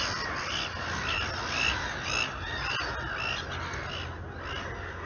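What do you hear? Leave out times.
Wetland birds calling: a busy, continuous mix of short, high calls repeated in quick succession.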